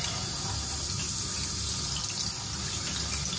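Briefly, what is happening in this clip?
Kitchen tap running a thin steady stream into a stainless steel sink, splashing onto the fish lying in it, with a few faint clicks.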